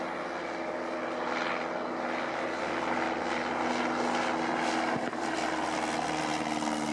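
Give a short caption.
Cessna 172R's four-cylinder Lycoming engine and two-blade propeller running at high power as the plane climbs away on a go-around.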